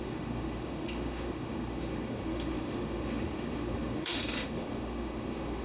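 Kitchen handling sounds of a spoon against a dish while salsa is spooned out, with faint small ticks and one sharp clink about four seconds in, over a steady low hum.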